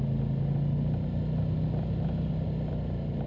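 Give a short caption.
ATV engine running as the quad rides along a dirt trail, its pitch rising and falling with the throttle.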